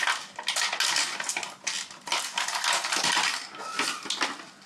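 Clear plastic toy packaging crinkling and crackling as it is pulled and torn open by hand, in quick irregular runs of rustles and sharp crackles.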